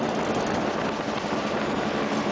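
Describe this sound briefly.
Small scooter engines running steadily at cruising speed as a group of Vespa scooters rides in a line, with engine pitch shifting slowly as they speed up and ease off, over road and wind noise heard from one of the moving scooters.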